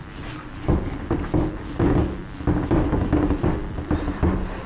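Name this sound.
whiteboard eraser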